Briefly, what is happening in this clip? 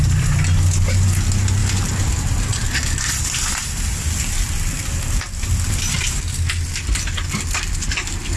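Meat frying on a flat steel taco griddle, a steady sizzle with many quick sharp clicks and scrapes as a metal blade chops and turns it against the griddle.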